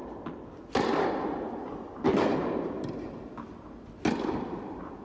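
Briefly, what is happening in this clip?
Tennis balls struck by rackets and bouncing on the court in a baseline rally.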